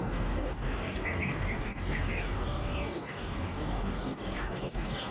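Vernal hanging parrot calling: short, high-pitched notes that drop in pitch, repeated about once a second, with louder shrill bursts at the start and again about four and a half seconds in.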